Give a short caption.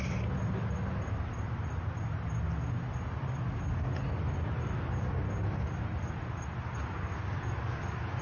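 Road traffic.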